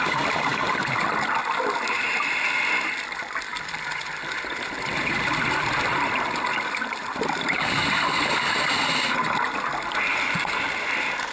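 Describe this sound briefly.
Scuba diver breathing through a regulator underwater, heard through the camera's waterproof housing.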